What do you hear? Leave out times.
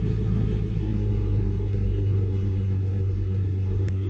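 1996 BMW E36 M3's straight-six engine heard at its quad exhaust tips on a cold start.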